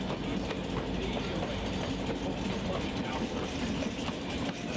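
Diesel locomotive engine running steadily, with scattered sharp clicks through it.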